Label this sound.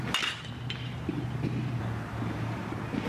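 baseball bat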